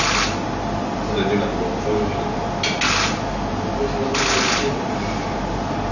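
A camera shutter firing three times, at the start, about three seconds in and about four and a half seconds in, each a short noisy burst of about half a second, over a steady room hum.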